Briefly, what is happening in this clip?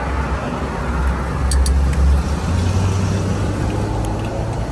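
Low, steady rumble of a running engine, with a few sharp clinks of a metal spoon and utensils against a glass cup and bar tools.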